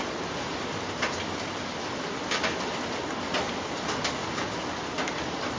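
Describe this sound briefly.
Steady rain falling.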